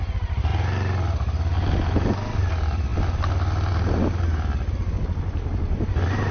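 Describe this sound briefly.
Kawasaki GPz250 Belt Drive's parallel-twin engine running as the bike pulls away and rides at low speed, its note rising and falling.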